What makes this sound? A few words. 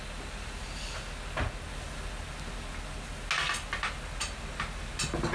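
glass jar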